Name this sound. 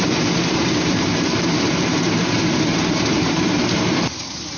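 stirring pan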